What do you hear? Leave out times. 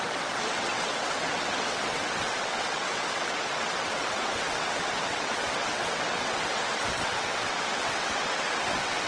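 Flooded river rapids: a steady rush of white water pouring over rocks, unbroken throughout.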